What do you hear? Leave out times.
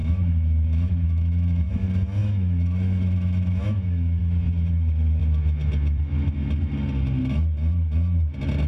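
Honda FL400 Pilot buggy's single-cylinder four-stroke engine, heard on board while driving over sand, revving up and down with the throttle. Short knocks and rattles from the chassis over bumps sound throughout.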